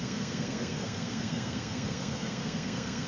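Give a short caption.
Steady rushing noise of an airliner flight deck in cruise flight: airflow, engines and air-conditioning blended into one even drone.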